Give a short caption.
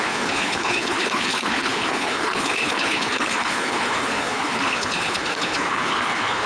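Outdoor park ambience.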